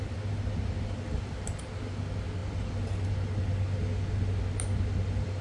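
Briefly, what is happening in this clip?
Pressure flaking a Florida coral arrowhead.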